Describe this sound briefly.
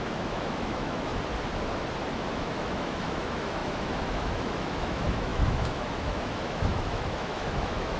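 Kanarra Creek rushing over rocks and a small cascade close by, a loud, even rush of water.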